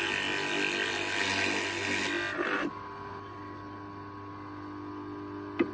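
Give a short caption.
Old drill press running with a steady hum while its bit bores into a hardwood beam.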